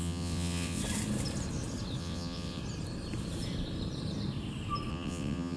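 Outdoor ambience: a steady low rumble with faint, scattered songbird chirps and a faint hum.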